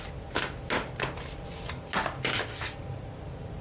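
Tarot cards handled in the hands: a scattered series of short card clicks and slides as cards are sorted through and drawn from the deck, the loudest a little after two seconds in.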